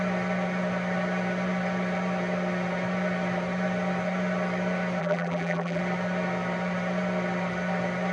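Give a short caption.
Countertop blender running steadily at full speed, blending beetroot, carrot and water into juice: a constant motor drone that holds one pitch throughout.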